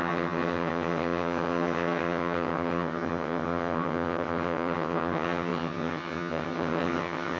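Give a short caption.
Steady wind rush over the microphone mixed with the running and road noise of a moving vehicle.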